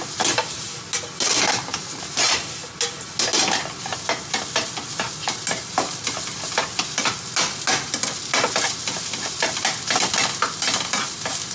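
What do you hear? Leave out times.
Rice frying in a pan, sizzling, while a metal spatula stirs it, scraping and clicking against the pan.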